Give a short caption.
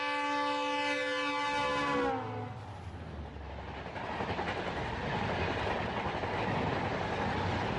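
WDG-4D diesel locomotive's multi-tone horn blowing one long continuous blast as it approaches.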